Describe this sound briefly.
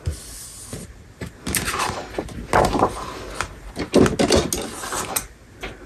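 A folded cardstock card being lifted, flexed and turned over, the stiff paper rustling and knocking against the tabletop.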